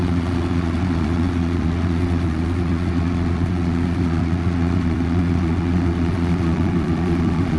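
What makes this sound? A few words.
construction machinery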